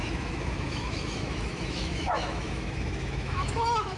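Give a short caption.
Diesel engine of a midi coach running as the bus pulls away.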